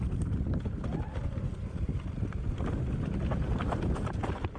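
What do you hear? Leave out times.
Enduro motorcycle riding a rough trail: heavy wind buffeting on the on-board microphone over the bike's running, with frequent knocks and rattles.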